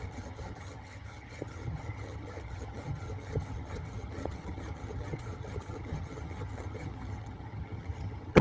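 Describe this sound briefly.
Folding hand saw cutting through a wooden branch in repeated back-and-forth strokes, the blade rasping against the wood.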